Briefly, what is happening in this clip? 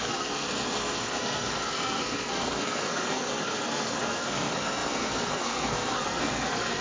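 Horizontal milling machine running, its arbor-mounted disc cutter cutting a slot in a round metal workpiece: a steady hiss of cutting over the machine's drive.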